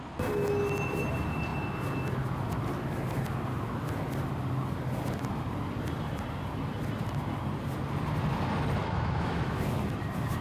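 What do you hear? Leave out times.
Busy city road traffic: cars and minibuses driving past, with the steady noise of engines and tyres. Later on, one engine revs up and falls back briefly.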